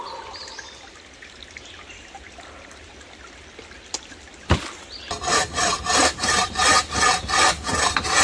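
A hand saw cutting wood in quick, even strokes, about three a second, starting a little past halfway. A single sharp knock comes just before the sawing; before that there is only faint background.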